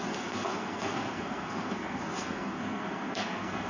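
Steady hiss and room noise in a hard-floored hall, broken by a few light, sharp clicks; the sharpest comes near the end.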